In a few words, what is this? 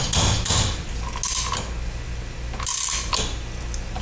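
ratchet wrench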